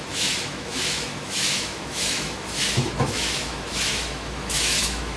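Cooking oil heating in a nonstick kadhai, sizzling in short hissing bursts about every half second, over a low steady hum.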